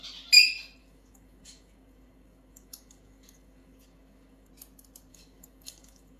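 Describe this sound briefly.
Timneh African grey parrot giving three short calls.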